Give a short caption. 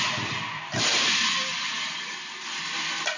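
Large brass cymbals (taal) clashed in a loose, uneven rhythm, about five ringing crashes, with deeper nagara kettle-drum strokes under the loudest ones.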